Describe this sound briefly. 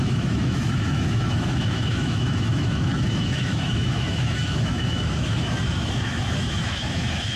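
Taxiing jet fighters' engines running at ground idle: a steady jet rush with a thin high turbine whine over it.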